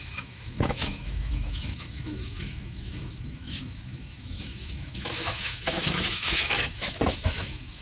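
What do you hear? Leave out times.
Split bamboo strips knocking and clattering as they are worked into a woven bamboo wall.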